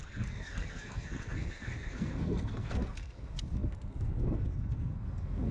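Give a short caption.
Wind buffeting the microphone.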